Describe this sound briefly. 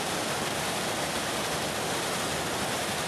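Water pouring over a low rock weir into a churning pool: a steady, loud rush with no pitch.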